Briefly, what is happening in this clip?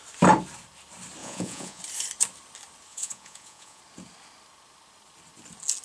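DeWalt miter saw running and cutting through pine boards, a steady loud whine of motor and blade in wood.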